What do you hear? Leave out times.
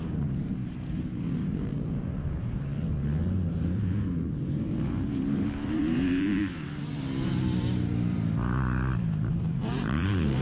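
Piranha P190 pit bike engine being ridden hard, its pitch rising and falling over and over with throttle and gear changes, under wind rush on a helmet camera.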